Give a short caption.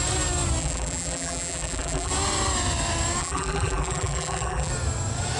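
A 250-class quadcopter's brushless motors spinning 6030 propellers, making a buzzing whine that rises and falls in pitch with the throttle.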